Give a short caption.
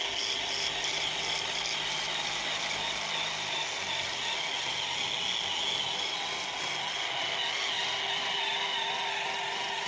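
G-scale LGB model locomotives running along garden-railway track, their motors and gears giving a steady whir that wavers in pitch.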